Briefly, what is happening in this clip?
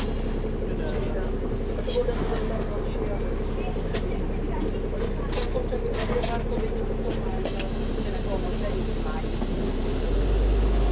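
Sor C 9.5 bus's diesel engine idling steadily at a stop, with voices and scattered clicks and rattles around the driver's cab.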